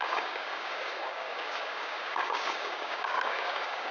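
Frontenis rally: the rubber ball cracking off rackets and the fronton wall, three loud sharp hits about a second or two apart with lighter knocks between.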